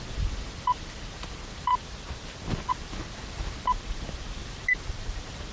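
Phone countdown timer beeping: five short beeps a second apart, then one higher beep about four and a half seconds in that marks the start of the timed set. A steady hiss runs underneath.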